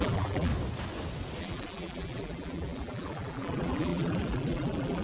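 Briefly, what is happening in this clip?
A steady hiss.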